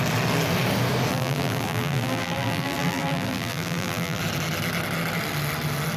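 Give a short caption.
Several compact demolition-derby cars' engines running hard and revving, their pitch rising and falling as the cars accelerate and back up, over a continuous din of mixed engine noise.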